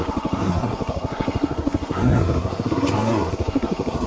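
Dual-sport motorcycle engine idling, an even, rapid pulse, with a brief louder burst about two seconds in.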